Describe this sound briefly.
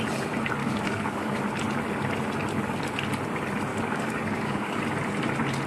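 Tengra fish and potato curry boiling hard in a pan: steady bubbling with scattered small pops over a low steady hum.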